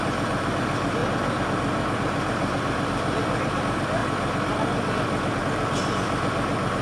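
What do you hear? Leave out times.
Diesel locomotive engine running with a steady rumble as the train approaches.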